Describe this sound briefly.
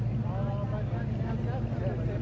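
Engines of classic cars running as they crawl past at low speed, a steady deep drone, over the chatter of a crowd.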